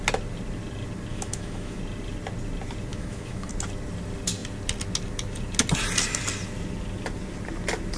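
Irregular keystrokes and clicks on a computer keyboard, with a steady low hum underneath.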